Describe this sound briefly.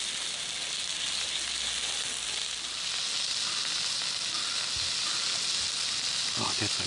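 Striploin steak sizzling as it sears on a hot pan, a steady frying hiss.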